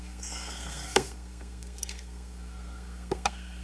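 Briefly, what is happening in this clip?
Hands fitting an A/C compressor drive belt onto its pulleys in an engine bay with the engine off: scattered sharp clicks and light scrapes and rustles over a steady low hum.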